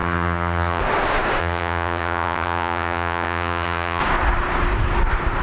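Jet engine noise from a Boeing 777-300ER on final approach: its GE90 engines make a steady rushing noise with a faint steady hum under it. About a second in, this takes over from a 777 rolling out on a wet runway. Wind gusts buffet the microphone near the end.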